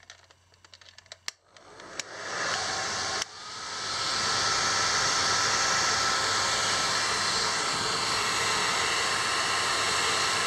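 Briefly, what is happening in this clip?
A few light clicks of handling plastic opening picks against the phone.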